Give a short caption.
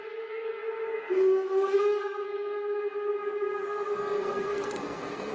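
Steam whistle of the class 01 steam express locomotive 01 509 blowing two long blasts, nearly back to back.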